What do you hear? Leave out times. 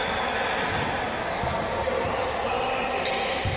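Futsal game in a sports hall: the ball knocks off feet and bounces on the court, sneakers squeak in short high tones on the floor, and players call out.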